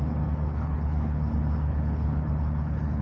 Jablanac-Rab, Ferry
Waiting ferry to depart
Ličko-Senjska županija, Hrvatska